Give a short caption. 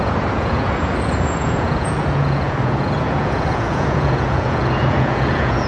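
Steady outdoor background noise.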